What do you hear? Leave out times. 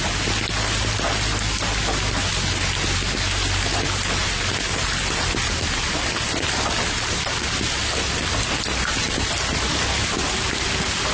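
Steady rain, a dense patter of individual drops with a couple of louder drips.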